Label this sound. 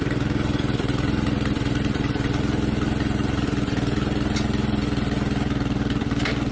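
forklift engine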